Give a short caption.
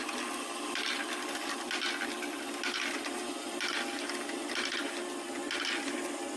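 LEGO Great Ball Contraption step lifter running.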